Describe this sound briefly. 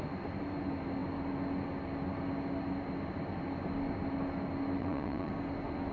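Caterpillar hydraulic excavator's diesel engine and hydraulics running steadily under digging load, heard from inside the cab, with a steady hum throughout.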